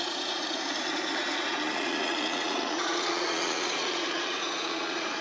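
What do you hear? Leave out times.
Radio-controlled model machinery running.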